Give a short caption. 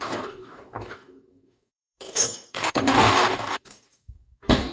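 Ice cubes and a glass mason-jar mug handled at a kitchen counter: a series of separate clinks and clattering rattles of ice against glass and a plastic freezer ice bin.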